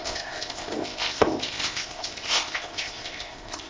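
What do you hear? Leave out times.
Foil Pokémon booster pack wrappers crinkling and crackling as they are handled and picked up: a run of short, sharp crinkles.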